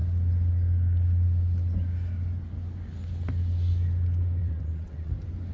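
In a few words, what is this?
rumble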